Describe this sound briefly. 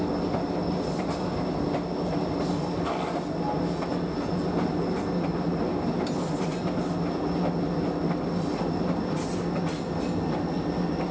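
Passenger train hauled by an Alco S-4 diesel switcher rolling along the track: a steady rumble with irregular clicks over the rails and a thin, steady high-pitched whine.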